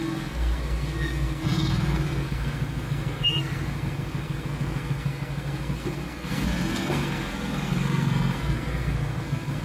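Curry simmering in a pan while a wooden spatula moves through the sauce, over a steady low rumble.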